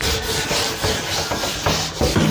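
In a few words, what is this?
whiteboard eraser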